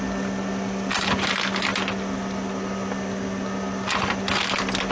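Two bursts of crinkly rustling, each about a second long, as a hand digs into a plastic bag of shredded cheese for a pinch to sprinkle over the pan; a steady low hum underneath.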